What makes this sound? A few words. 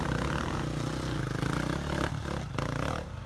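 motorcycle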